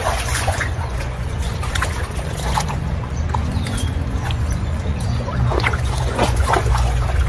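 Steady rush of a flowing stream, with a low rumble underneath and a few faint clicks.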